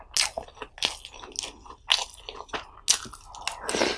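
Close-miked chewing of pollack roe and milt from a spicy fish roe soup: irregular sharp, wet mouth clicks and smacks, a few a second. Near the end a spoonful goes into the mouth.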